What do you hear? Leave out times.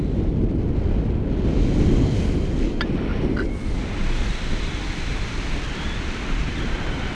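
Wind rushing over an action camera's microphone in flight under a tandem paraglider.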